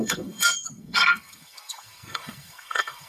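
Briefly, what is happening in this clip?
Blacksmith's hammer striking steel on an anvil while forging an axe head.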